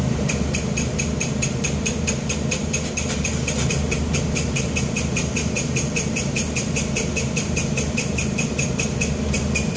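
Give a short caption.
Long-arm excavator's diesel engine running, heard from inside the cab.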